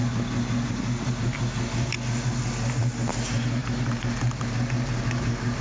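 1980 Pontiac Trans Am's V8 engine idling steadily, with a brief click about two seconds in.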